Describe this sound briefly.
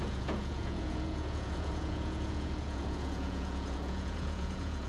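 Bandit wood chipper's engine running steadily with a loud low hum.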